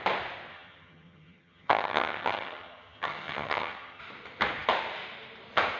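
A series of about fourteen sharp, irregular taps in small clusters, each ringing on briefly in the echo of a hard marble-floored hall.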